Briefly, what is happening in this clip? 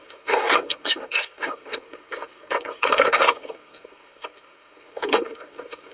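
Irregular short bursts of clattering, scraping and rattling from timber wall framing and board sheathing work, with brief quiet gaps between.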